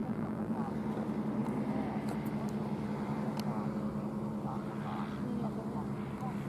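Steady droning of a paramotor's propeller engine flying overhead, holding an even pitch.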